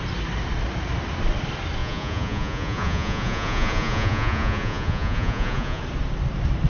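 Street traffic noise: a steady rush that swells about three and a half seconds in, as of a vehicle passing, over a low rumble.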